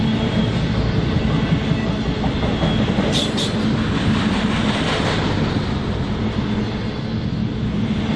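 Train rolling past close by: a steady rumble and clatter of wheels on the rails, with two brief high squeaks about three seconds in.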